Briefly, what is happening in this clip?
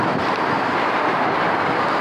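A train running on the line: a steady rumble with a few faint clicks.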